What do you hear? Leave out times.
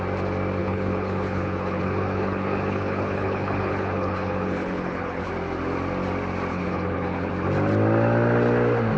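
Motor scooter's small engine running at cruising speed, its pitch easing down and back up a few times as the throttle changes.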